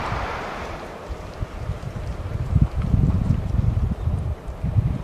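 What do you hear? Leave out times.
Wind buffeting the microphone in gusts over the steady sound of a distant idling diesel freight locomotive.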